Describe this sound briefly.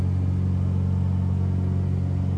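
Cessna 172's piston engine and propeller running at takeoff power during the takeoff roll, heard from inside the cabin as a steady, loud drone.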